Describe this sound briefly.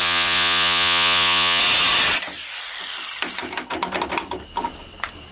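Corded Ryobi jigsaw with a metal-cutting blade sawing through a car's sheet-metal hood.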